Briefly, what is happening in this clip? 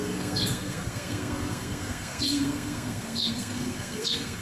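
A bird chirping over and over.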